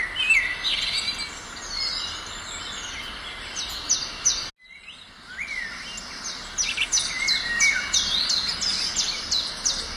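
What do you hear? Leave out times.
Several songbirds singing, with fast chirping trills and short calls over faint outdoor background noise.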